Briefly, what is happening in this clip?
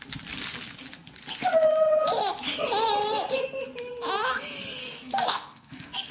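A baby laughing.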